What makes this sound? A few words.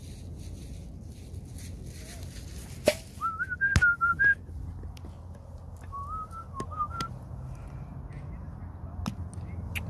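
whistling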